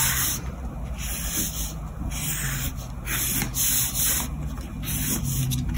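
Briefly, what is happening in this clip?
Pencil scratching faintly on paper in a series of irregular short and longer strokes while drawing leaf outlines.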